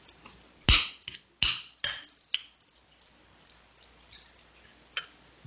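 Metal spoon clinking against a bowl while tuna is stirred: two sharp clinks about a second in, then a few lighter taps and a faint one near the end.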